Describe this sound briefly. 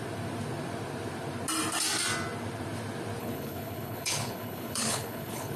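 A metal spoon knocks and scrapes against a metal kadhai as the simmering tomato chaat is stirred.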